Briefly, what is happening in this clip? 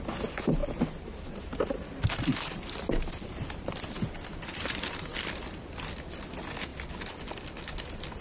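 Cardboard box and packaging being handled.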